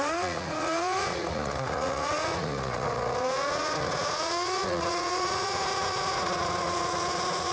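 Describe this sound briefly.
Motorcycle engine revved hard for a burnout, spinning the rear tyre.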